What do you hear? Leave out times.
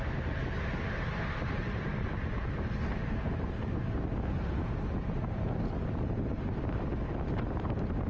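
Steady wind noise buffeting the microphone of a camera on a road bike riding at speed, with a faint steady whine underneath.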